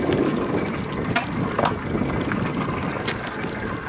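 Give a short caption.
Sea water lapping and sloshing against a small boat's hull.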